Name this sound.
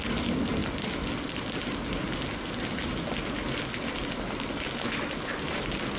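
rain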